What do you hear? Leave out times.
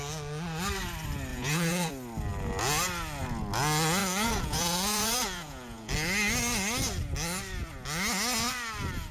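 Small two-stroke petrol engine of a large-scale FG radio-controlled car running loud as it laps a dirt track, revving up and down with the throttle.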